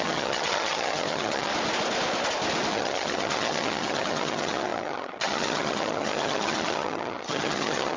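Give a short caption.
Sustained automatic rifle fire, loud and nearly continuous.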